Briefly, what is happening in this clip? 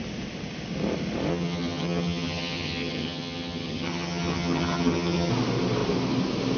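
Road traffic: vehicle engines running with general street noise.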